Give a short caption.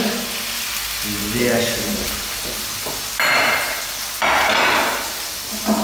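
Salmon fillets sizzling in a hot frying pan.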